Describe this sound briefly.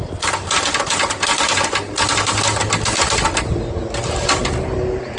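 1935 Imperial 'The Good Companion' No. 1 manual portable typewriter being typed on.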